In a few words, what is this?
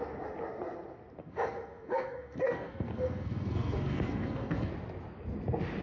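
firecracker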